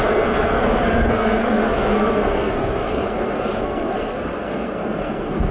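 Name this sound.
bicycle ride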